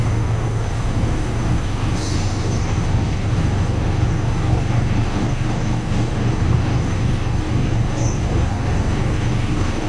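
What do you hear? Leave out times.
Diesel engine of a 1990 Ikarus 260.50 city bus running steadily under way.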